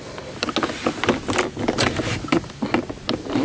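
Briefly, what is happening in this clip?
Car keys on a ring jangling and clicking in short, irregular bursts as the key is worked in the ignition lock.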